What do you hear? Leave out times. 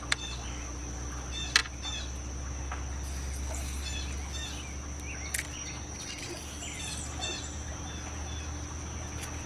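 Outdoor ambience: a steady high-pitched insect drone with birds chirping now and then, and a few sharp clicks.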